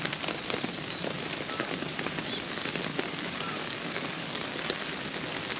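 Steady rain pattering, a dense haze of small drop clicks.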